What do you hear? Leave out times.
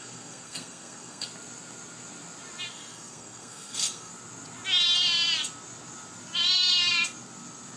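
Siamese cat meowing.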